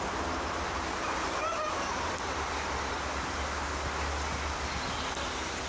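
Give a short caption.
Wind on the microphone over a low, steady rumble from the distant approaching ALCo RSD16 diesel locomotive hauling a loaded coal train.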